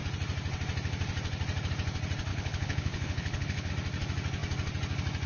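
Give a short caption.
Bandsaw mill running steadily as its blade saws through a teak log, an unbroken engine drone with a low hum under the cutting noise.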